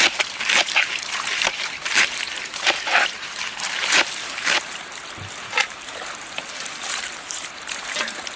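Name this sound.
knife chopping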